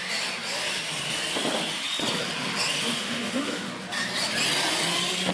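Radio-controlled monster trucks racing flat out across a concrete floor: a high motor-and-gear whine that rises and falls in pitch with the throttle, over the rumble of big tyres on the slab.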